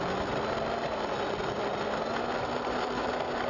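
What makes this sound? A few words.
electric ducted fan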